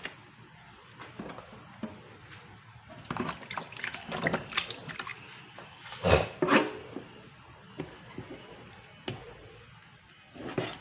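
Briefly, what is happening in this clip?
Kitchen knife cutting raw pork on a cutting board: irregular knocks of the blade striking the board, in short clusters, with quieter slicing between them.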